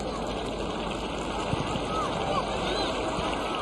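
Steady ambient sound from a football pitch picked up by the broadcast microphones: an even background hiss with a few faint, distant short calls.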